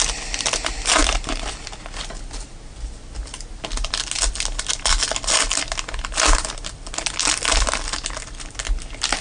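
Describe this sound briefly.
Foil trading-card pack wrappers being torn open and crinkled by hand, in irregular sharp crackles and rips.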